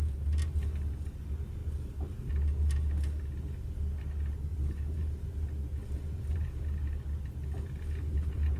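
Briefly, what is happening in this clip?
Passenger train running, heard from inside the carriage: a steady low rumble with scattered clicks and knocks.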